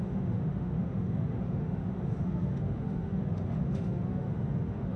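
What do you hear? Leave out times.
Steady low rumble of a Boeing 747-400's cabin in flight, engine and airflow noise heard from inside the cabin, with the aircraft on low approach over water. A few faint ticks sound now and then.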